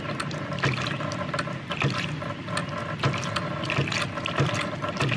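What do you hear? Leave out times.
Half-inch hydraulic ram pump cycling.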